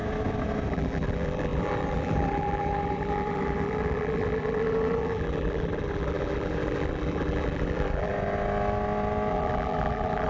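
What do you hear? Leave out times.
Honda CBR1000RR Fireblade's inline-four engine with a Yoshimura exhaust, running at a steady road speed, its note drifting slightly up and down with a few brief breaks. Wind noise rushes on the onboard microphone underneath.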